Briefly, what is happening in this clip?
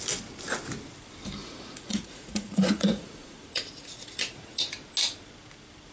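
A metal fork clinking and scraping against a plastic food-processor bowl and a stainless steel mixing bowl as minced sausage meat is scraped out and stirred, in irregular clatters with a couple of short pauses.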